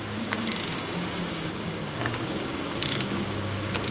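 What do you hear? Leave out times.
Metal hand-tool work on the WWII StuG III transmission casing: scattered sharp metallic clicks and several short ratcheting bursts.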